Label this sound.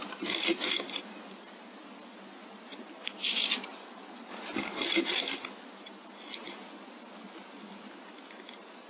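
air rifle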